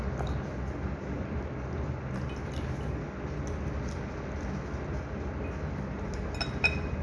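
Wooden chopsticks and fingers handling food in a ceramic bowl: a few light clicks and taps, the two sharpest close together near the end, over a steady low hum.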